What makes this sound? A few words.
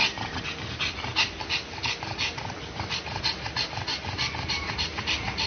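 dog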